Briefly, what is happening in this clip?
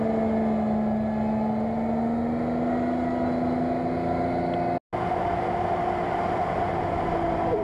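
Off-road 4x4 engines running under load in deep mud, held at fairly steady revs that slowly rise and fall.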